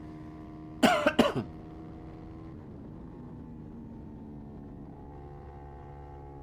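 KTM RC390 Cup's single-cylinder engine running steadily, its revs easing down slightly and then holding. About half a second in, a short, loud double cough.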